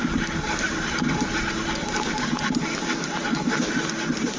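Spinning reel being cranked to bring a hooked burbot up through an ice hole: a faint steady whir with many small scattered clicks.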